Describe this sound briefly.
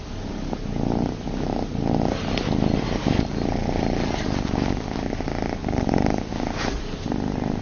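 Kitten purring close to the microphone, a low rumble that swells and eases, with a couple of faint clicks.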